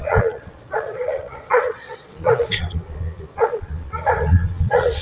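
A dog barking repeatedly, about eight short barks in a steady rhythm, over a low rumble.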